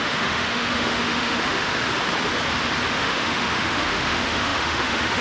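Steady rush of water pouring down the face of a dam spillway.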